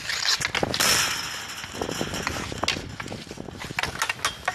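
Hockey sticks clacking against each other and striking the ball in a scramble in front of the net: a run of sharp cracks, the loudest about two and a half seconds in, with a longer scrape lasting about a second and a half, starting about half a second in.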